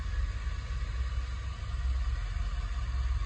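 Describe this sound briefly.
Power drill running steadily, spinning a mixing rod through thick, high-viscosity insulation coating in a plastic pail.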